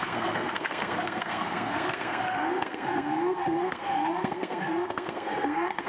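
Supercharged BMW E36 M3 straight-six held high in the revs during a burnout, its pitch climbing in short repeated rises about twice a second, over the hiss of spinning, squealing rear tyres.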